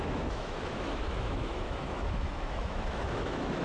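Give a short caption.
Ocean surf breaking and washing up the beach close by, a steady rushing noise with deep rumble, with wind noise on the microphone.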